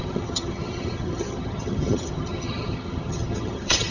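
A metal ruler knocks sharply once against a tabletop near the end, with a fainter knock at the start, over a steady low hum and soft handling noise.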